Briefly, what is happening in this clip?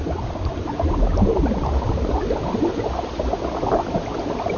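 Underwater bubbling and gurgling from air streaming out of helmet-diving helmets, muffled through a camera's waterproof case, over a low rumble.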